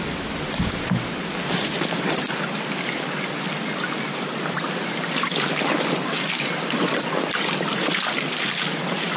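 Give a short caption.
A person handling stones and wood in and beside a shallow rocky creek. Scattered knocks, clicks and footsteps sound over the creek's faint steady trickle.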